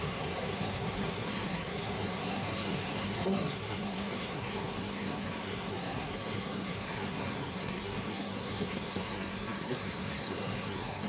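Steady hum of reef aquarium pumps with a faint wash of water, holding one level, and a single short knock about three and a half seconds in.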